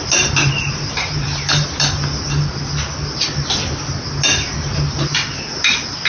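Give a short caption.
Cutlery and dishes clinking.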